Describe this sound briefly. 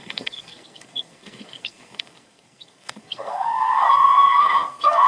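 Icelandic mother hen clucking to her newly hatched chicks in long runs of rapid clucks.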